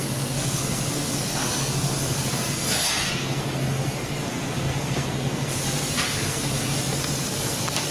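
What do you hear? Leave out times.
Custom industrial washer and dryer system running: a steady rushing noise over a constant low hum.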